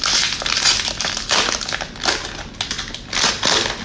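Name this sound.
cellophane wrapper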